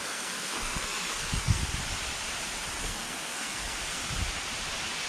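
Steady rush of waterfall and stream water, an even hiss, with a few low bumps about half a second in and again near the end.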